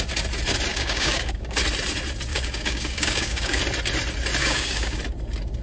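Paper fast-food bag and food wrapper rustling and crinkling continuously as the bag is rummaged through, with a low steady hum underneath.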